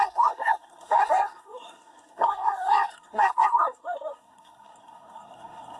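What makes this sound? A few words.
dog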